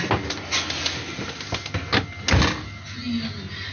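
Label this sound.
dishwasher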